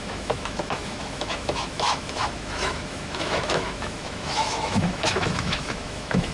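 Wooden objects handled and shifted on a wooden workbench: irregular small knocks and clicks with some rubbing and scraping.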